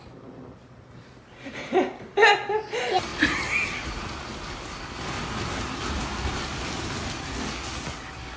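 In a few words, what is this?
blower fan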